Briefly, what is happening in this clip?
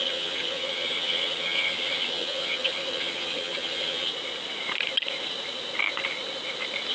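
Underwater recording: a steady high hum with scattered clicks and crackling over it. The crackling comes in clusters.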